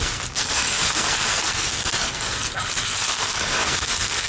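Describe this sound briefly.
Plastic bubble wrap rustling and crinkling as it is unwound by hand, going on with a few brief pauses.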